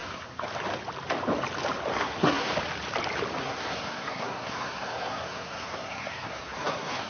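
Pool water splashing and sloshing as a person swims just after jumping in, the splashes thinning out and the churning settling toward the end.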